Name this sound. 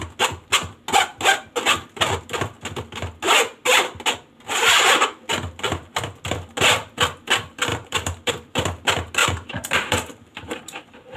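sieve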